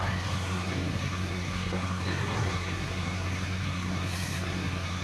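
Flatbed tilt-and-load tow truck's engine running steadily with a low, even hum.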